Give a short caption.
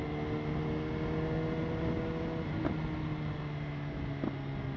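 BMW S1000RR's inline-four engine under way. It cruises steadily, the revs sink as it eases off.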